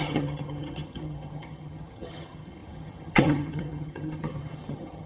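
Screwdriver driving screws back into the plastic cover of a copier developer unit: two sharp knocks about three seconds apart, each ringing briefly, with light ticks and clicks between.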